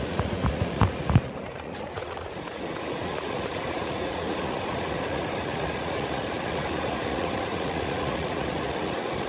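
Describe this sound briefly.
Steady rushing of a fast river running over rocky rapids.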